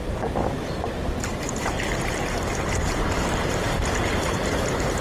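Petrol pouring from a plastic fuel can through a funnel into a lawnmower's fuel tank: a faint steady trickle, with a couple of light knocks near the start as the can is handled.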